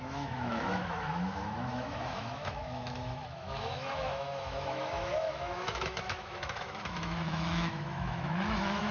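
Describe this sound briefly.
Two drift cars sliding in tandem, their engines revving hard and swinging up and down in pitch again and again as the drivers work the throttle, with tyres squealing as they slide sideways.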